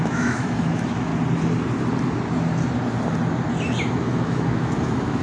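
Crows cawing twice, about half a second and about three and a half seconds in, over a steady low hum.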